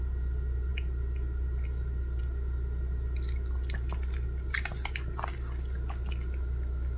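A Pomeranian's mouth making small wet clicks and smacks as it licks its lips and chatters its jaw while waiting for a treat, with a quick run of clicks about four and a half seconds in. A low steady hum lies underneath.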